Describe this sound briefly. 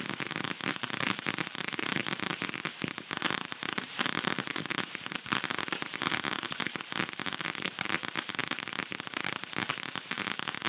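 Fireworks going off in a dense, continuous crackling with many sharp pops, and no single big bang standing out.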